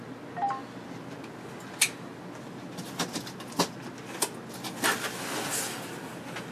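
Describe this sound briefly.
A cardboard shipping box being handled and opened.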